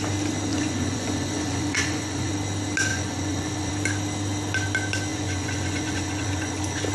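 Sharp clicks and taps from fingers handling a small metal Vaseline lip balm tin. Two louder clicks come about one and a half and two and a half seconds in, then several lighter ones, over a faint steady hum.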